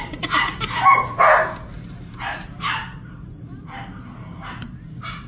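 A dog barking over and over in short barks, loudest between a half and one and a half seconds in.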